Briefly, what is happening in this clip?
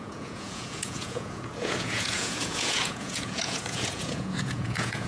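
Flat-packed cardboard boxes being handled and shuffled on a table: dry scraping, sliding and tapping of card.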